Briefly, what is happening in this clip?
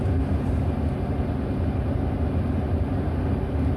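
Car engine idling, heard inside the cabin of the stationary car as a steady low hum.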